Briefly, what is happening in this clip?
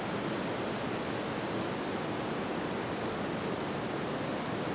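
Steady roar of distant ocean surf, an even wash of noise with no single wave standing out.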